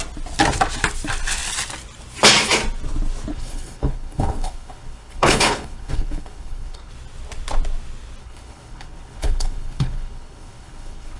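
A trading-card box being handled and opened: a black cardboard box is slid out of its green outer box and its lid worked open, with scattered taps and clicks and two short sliding scrapes, about two and a half and five and a half seconds in.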